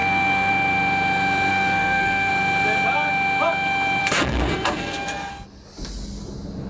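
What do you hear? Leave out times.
Steady machinery hum with a high whine inside an M109A6 Paladin self-propelled howitzer's crew compartment.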